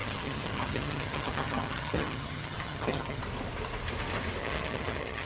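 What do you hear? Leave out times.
Heavy diesel machinery working: dump truck and bulldozer engines running.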